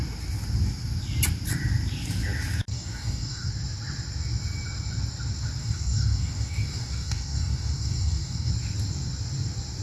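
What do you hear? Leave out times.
Steady high-pitched insect drone over a low constant rumble.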